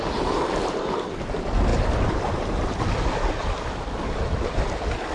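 Sea waves washing against a rocky shore, with wind buffeting the microphone. The wind rumble is heavier about two seconds in.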